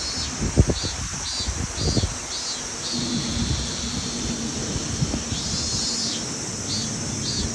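Cicadas singing in the trees: a high buzzing call in short pulses about twice a second, running into one long buzz in the middle before the pulses return. A few low thumps sound in the first two seconds.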